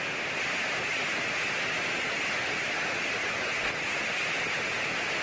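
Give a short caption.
A heavy hailstorm: dense hail, mixed with rain, pelting down on foliage and ground in a steady, unbroken hiss.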